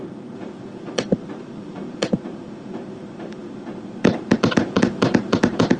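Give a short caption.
Clicks on a MacBook Air's keyboard and trackpad: two single clicks.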